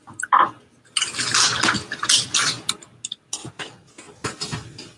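Rustling, scraping and clicking close to the microphone, thickest about one to three seconds in and thinning to scattered clicks: handling noise as the painter leans over the recording device.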